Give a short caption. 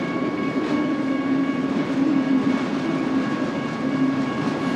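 BNSF freight train's cars rolling past: a steady rumble of wheels on rail with a faint steady whine.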